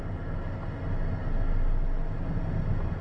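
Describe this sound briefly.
Beechcraft Premier I's twin Williams FJ44 turbofan engines running at low taxi power, heard from inside the cockpit as a steady hum and whine over a low rumble as the jet rolls onto the runway.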